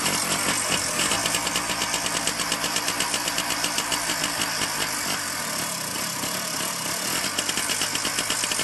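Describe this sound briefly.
Jawa 50 Pionýr's single-cylinder two-stroke engine, fitted with a minibike carburettor, running steadily just after starting.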